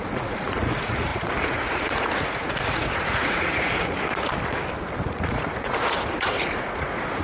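Inline skate wheels rolling on asphalt with a steady rushing noise, and sharp clacks of a hockey stick handling and shooting the puck, four of them, the loudest about six seconds in.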